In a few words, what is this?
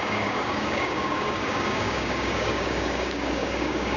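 train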